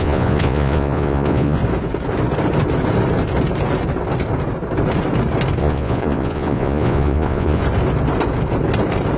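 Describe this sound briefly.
Rain falling steadily.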